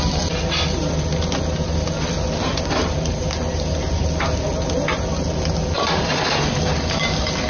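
Halved spiny lobster tails sizzling and crackling on a hot grill grate over a steady low hum. About six seconds in come two louder brief noises as the lobster is handled.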